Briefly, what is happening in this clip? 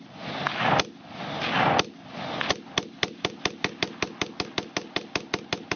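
ACR rifle in 5.56 firing tracer rounds.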